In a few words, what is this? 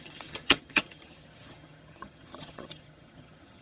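car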